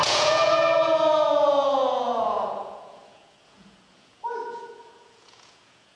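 A kendoka's kiai: one long shout held for about three seconds, falling in pitch, with the sharp crack of a bamboo shinai hitting armour just after it begins. A second, shorter and quieter shout comes about four seconds in.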